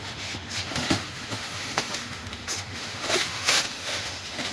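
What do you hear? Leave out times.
Clear plastic wrap crinkling and rustling in irregular bursts as it is cut with scissors and pulled off a scooter seat, with a few sharp clicks.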